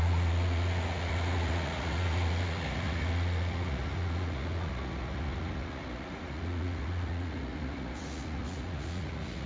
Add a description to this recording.
At the train station platform, Train arrives at the station